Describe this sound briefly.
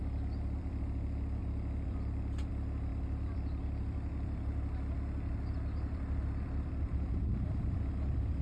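LiAZ-5292 city bus standing at a stop with its engine idling, a steady low hum.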